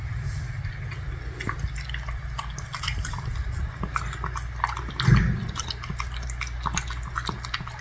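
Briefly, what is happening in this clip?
A small dog chewing fruit salad from a ceramic bowl: faint, wet munching with many small irregular crunches and clicks.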